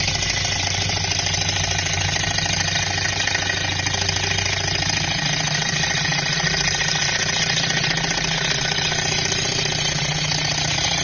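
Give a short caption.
Small model Stirling hot-air engine running steadily on its own, heated by a spirit lamp, its flywheel and pistons turning a small generator.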